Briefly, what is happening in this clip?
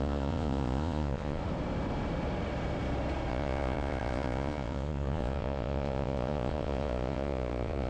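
Suzuki V-Strom 650's V-twin engine running under way, its note rising and falling with the throttle.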